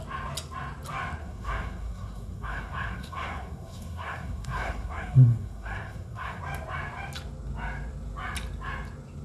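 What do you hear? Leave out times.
Close-up chewing of fried chicken and rice: a rhythmic run of short, wet mouth noises.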